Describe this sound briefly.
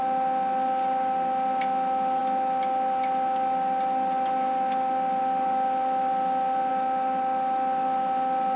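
A steady whine holding several pitches at once, with a few faint metal clicks as a nut is held against a broken bolt stub with a screwdriver.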